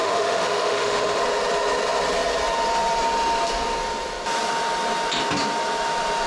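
Steady whirr of the powered-on BGA rework station's cooling fans: an even hiss with a few held hum tones. It changes abruptly about four seconds in, and a couple of soft clicks follow.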